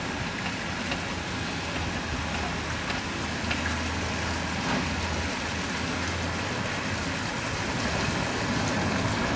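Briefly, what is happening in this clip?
Kromhout 3LSD engine of a small workboat running steadily under way, heard across open water with some wind on the microphone.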